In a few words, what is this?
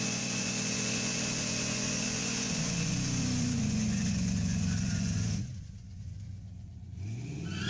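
V8 engine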